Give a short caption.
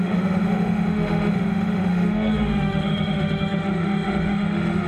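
DJI Phantom 1 quadcopter's four brushless motors and propellers buzzing steadily, heard up close from the GoPro mounted on the airframe, with small shifts in pitch as the drone turns in flight.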